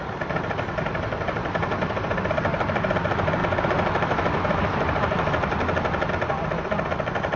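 Radio-controlled scale off-road truck's motor and gears buzzing as it crawls, a fast rattly whir that picks up about half a second in and holds strong.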